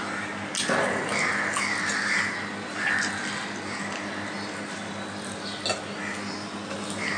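Fingers mixing rice and cooked greens on a steel plate, with a few sharp clicks against the metal, under a steady electrical hum. Crows caw in the background now and then.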